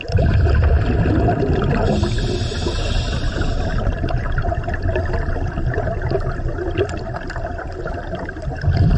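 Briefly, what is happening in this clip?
Scuba diver breathing underwater through a regulator: a hiss on the inhales and a low rumble of exhaled bubbles.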